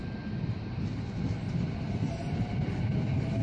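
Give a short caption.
SEPTA electric commuter train rolling past close by: a rumble that grows louder.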